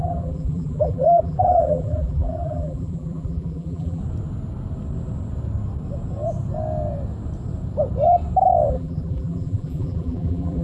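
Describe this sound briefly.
Spotted dove cooing.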